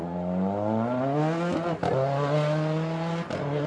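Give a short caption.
Rally car engine accelerating hard out of a tight corner, climbing in pitch.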